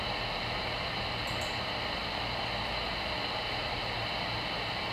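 Voyager CB radio receiver tuned to channel 22, giving a steady static hiss on an idle channel with no one transmitting. Two faint ticks come about one and a half seconds in.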